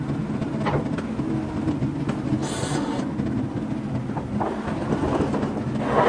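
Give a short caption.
A motor or engine running steadily, with a few short louder bursts on top.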